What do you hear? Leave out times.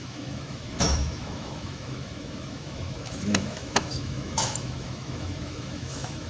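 Scattered computer mouse clicks at irregular intervals, a few louder than the rest, over low background noise.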